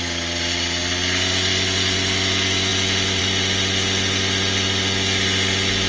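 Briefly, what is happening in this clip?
Paramotor engine starting up and running at a steady pitch.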